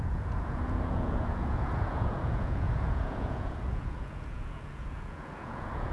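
Rolls-Royce Trent XWB jet engines of an Airbus A350-941 during its landing rollout: a steady rushing noise with a heavy low rumble, dipping briefly about four and a half seconds in.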